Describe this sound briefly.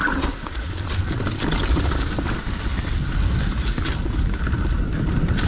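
Mountain bike riding down a rocky singletrack covered in dry leaves: tyres rolling and crunching through the leaves, with frequent knocks and rattles as the wheels hit rocks and roots.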